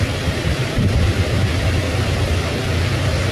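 Steady background hiss with a low rumble underneath, like a running fan or machinery, with a brief low knock about half a second in.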